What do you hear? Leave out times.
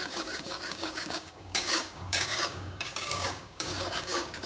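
Metal spatula scraping and stirring semolina halwa in a metal kadai.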